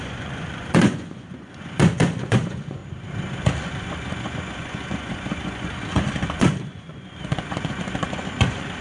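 Fireworks display: aerial shells bursting in about a dozen sharp bangs at irregular intervals, some in quick succession.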